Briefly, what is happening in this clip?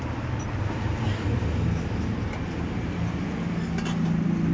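Vehicle engine noise from the road.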